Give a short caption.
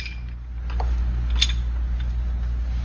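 Ratchet wrench clicking in short strokes as a nut is run down an old bolt to press new steering idler arm bushings into place, with scattered metallic clicks and clinks.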